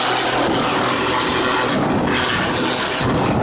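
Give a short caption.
Helicopter hovering and lifting off close to the ground: turbine engine and main rotor running loud and steady.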